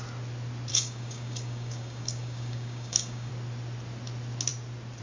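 A handful of faint, light clicks from small fishing-reel parts being handled, spaced irregularly over a low steady hum.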